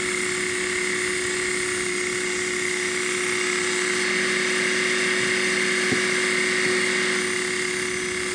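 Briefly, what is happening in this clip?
Work Sharp Ken Onion Elite belt sharpener running steadily, its motor speed turned up slightly for faster grinding.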